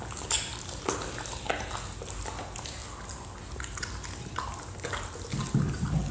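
A Rottweiler chewing a pig snout treat: a run of irregular sharp crunches and clicks, with a brief low noise about five and a half seconds in.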